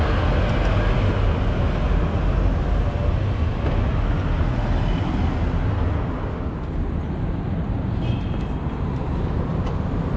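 Urban road traffic noise with a heavy low rumble, picked up by a cyclist's action camera, with a few sharp clicks near the end before it cuts off suddenly.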